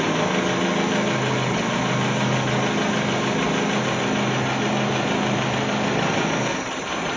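Freshly rebuilt Land Rover Series One four-cylinder petrol engine running steadily on its first start in about twenty years. It gets slightly quieter near the end.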